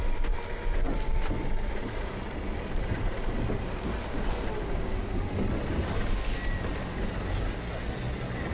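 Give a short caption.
Outboard engines running under way, with wind and rushing water over a steady low rumble.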